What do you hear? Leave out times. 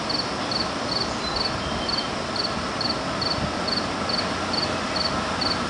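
Marsh ambience.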